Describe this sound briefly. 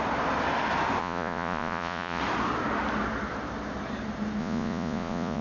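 Lamborghini Gallardo LP550-2's V10 engine revving as the car is driven around.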